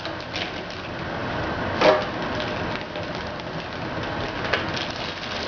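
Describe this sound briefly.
Steady background hum with scattered light knocks and taps from handling the riveted sheet-aluminium body of a resonator ukulele.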